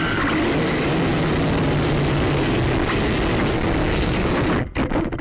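Syma X5C quadcopter's motors and propellers whirring loudly, picked up by its own onboard camera as it lies in the grass after a crash. The motors cut out suddenly near the end, with a couple of clicks.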